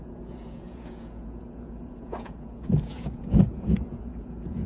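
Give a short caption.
Countertop pieces being handled and screws turned in by hand: irregular light clicks and knocks, a few louder thuds, over a steady low hum.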